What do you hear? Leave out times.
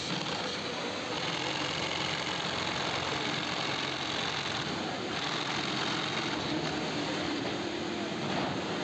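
Heavy-duty industrial sewing machine running steadily as it stitches woven bag fabric, over a constant hum of factory machinery.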